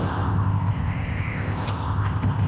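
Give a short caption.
Rear-load garbage truck engine idling steadily, with plastic trash bags rustling and scraping as they are thrown into the hopper.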